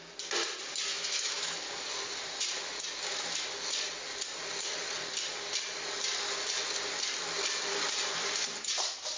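Long strands of plastic bead necklaces rattling as they slide across a table and pour off the edge onto the floor, pulled down by their own weight. It starts suddenly, keeps up a steady dense clatter of little clicks for about nine seconds, then dies away as the last of the strand falls.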